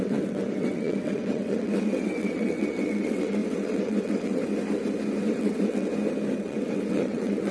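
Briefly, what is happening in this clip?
Tugboat's diesel engine running steadily at low speed, a continuous even drone with no change in pace.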